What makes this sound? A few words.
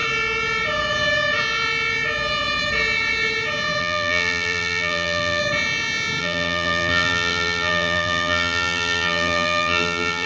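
siren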